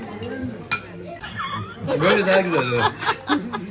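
Several people talking and laughing at a table, with one sharp tap or clink about a second in.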